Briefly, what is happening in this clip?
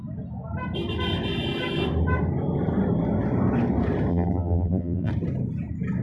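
Traffic noise with vehicle horns.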